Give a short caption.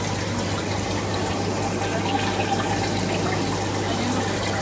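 Water bubbling and trickling in a garra rufa fish spa tank, with a steady low hum underneath, the sound of the tank's aeration and circulation running.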